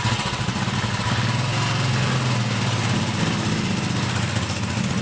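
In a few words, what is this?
motorcycle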